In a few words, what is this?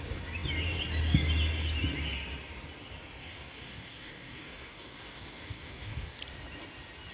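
birds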